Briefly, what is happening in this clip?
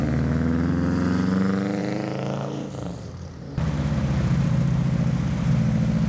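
Subaru Impreza WRX STI rally cars' turbocharged flat-four engines revving hard, the pitch swinging up and down as the cars spin their wheels and slide on snow.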